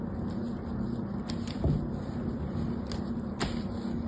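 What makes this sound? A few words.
soap scratching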